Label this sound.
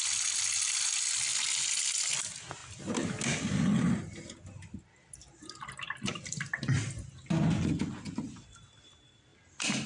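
water tap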